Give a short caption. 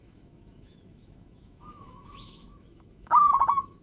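Zebra dove (perkutut) cooing.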